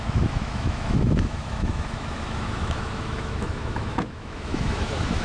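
Outdoor background noise with wind on the microphone and handling noise, swelling briefly half a second in, and one sharp click a little past three and a half seconds in.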